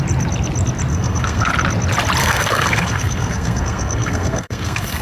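Water splashing and trickling for about a second, starting around one and a half seconds in. Under it runs an insect's fast, even, high-pitched chirping.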